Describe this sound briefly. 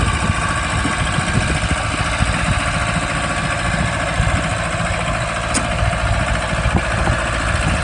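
Ford 1100 compact tractor's small diesel engine idling steadily, growing louder as the close-ups reach the engine bay.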